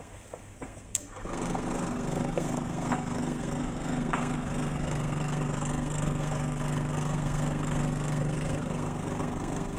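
A click, then the Maksindo MKS-AYK05 vibrating flour sieve's small electric motor starts about one and a half seconds in and runs with a steady hum as it shakes wheat flour through its stainless steel mesh screen.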